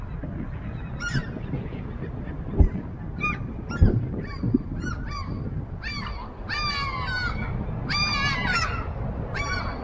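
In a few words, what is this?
gull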